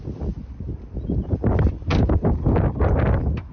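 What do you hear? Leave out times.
Handling and wind noise on a handheld camera microphone as it is carried out of a car.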